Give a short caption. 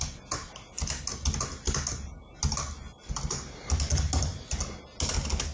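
Typing on a computer keyboard: quick runs of keystroke clicks with a low thud under them, broken by short pauses.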